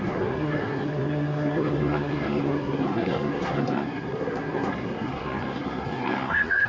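A steady engine drone with a low hum, and near the end three quick, short high-pitched squeaks, the loudest sounds.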